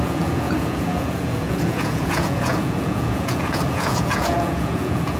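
Spoon stirring gram flour and water into pakora batter in a steel bowl, with repeated scraping strokes against the bowl from about two seconds in, over a steady low hum.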